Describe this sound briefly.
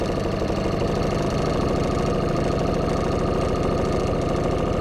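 Small boat outboard motor running steadily at low trolling speed, a fast even engine beat.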